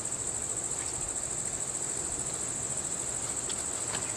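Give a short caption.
Steady, high-pitched drone of insects.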